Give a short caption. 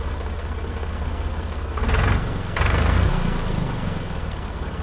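Tractor engine running at a steady idle with an even low knocking beat.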